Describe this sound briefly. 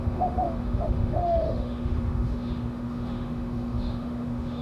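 White-winged doves cooing in courtship.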